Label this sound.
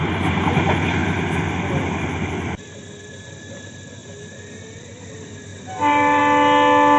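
train horn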